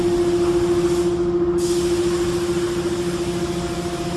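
Double-head CNC wood lathe running: a steady motor whine over a hiss. The higher hiss fades about a second in and comes back sharply near two seconds in.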